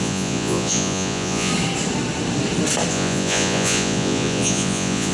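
Knives and forks clinking and scraping on cast-iron steak plates as hamburg steaks are cut, with a few sharp clinks over a low background hum.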